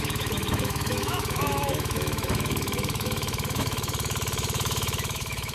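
A small engine running steadily with a fast, even beat. A few short squeaky chirps sit on top of it in the first half.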